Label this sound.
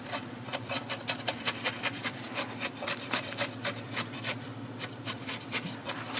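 trowel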